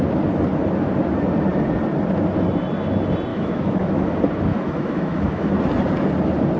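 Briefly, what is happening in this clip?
Steady low background noise with no clear source.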